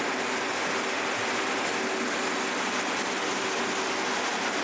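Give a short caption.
Circular looms weaving tubular fabric, running steadily: a dense, even clatter with a faint steady hum underneath.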